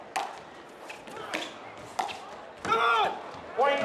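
Pickleball rally: paddles striking the plastic ball, a series of four or five sharp pops under a second apart.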